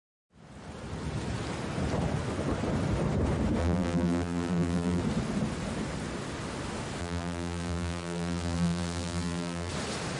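Rain falling steadily with a low roll of thunder that swells about one and a half seconds in and dies away a few seconds later. The sound fades in from silence at the start.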